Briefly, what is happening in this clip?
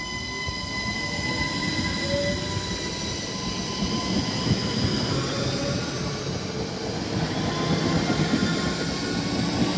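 Siemens Desiro ML (SNCB AM08) electric multiple unit pulling away and passing close by. Its traction motor whine rises steadily in pitch as it accelerates, under growing wheel and rail noise.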